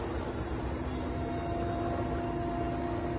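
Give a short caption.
Military helicopter's engines and rotor running, heard from inside the cabin with the side door open.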